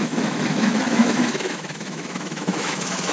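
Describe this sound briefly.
Garden hose spray nozzle rinsing a car.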